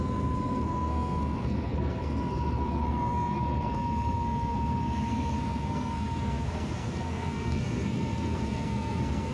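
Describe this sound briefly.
Helicopter engine and rotor running, heard from inside the cabin while it settles into its own dust cloud on landing: a steady loud rumble with a thin whine that drifts slowly lower.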